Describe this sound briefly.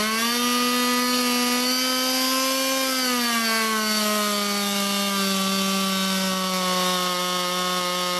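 Stock 26cc Zenoah two-stroke engine running at high revs on a water brake dyno.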